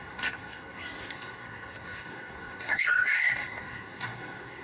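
Birds calling faintly: a few short, high chirps, and one louder call about three seconds in.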